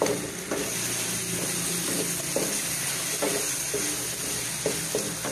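Chicken feet in oyster and soy sauce sizzling in a hot metal wok while a wooden spatula stirs them, with several scraping knocks of the spatula against the pan.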